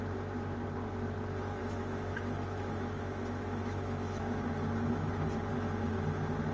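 Soft eating sounds from eating by hand: fingers picking through fried pomfret and rice, and chewing, with a few faint clicks. A steady low hum runs underneath.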